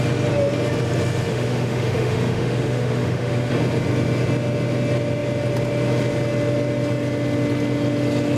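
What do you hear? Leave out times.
Hydraulic excavator's diesel engine and hydraulic pumps running steadily, heard from inside the operator's cab while working a clamshell grab under water.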